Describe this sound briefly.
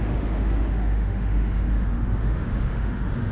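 Road traffic passing steadily, heavy trucks among it: a constant low rumble of engines and tyres with no single vehicle standing out.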